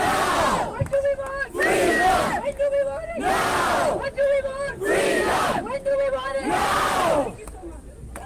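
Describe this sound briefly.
Protest crowd chanting slogans together in loud shouts.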